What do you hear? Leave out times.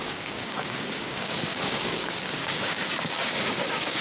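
Dogs panting and breathing hard as they eat crowberries straight off the low shrubs, with rustling of the twigs and scattered small clicks, rising and falling in waves.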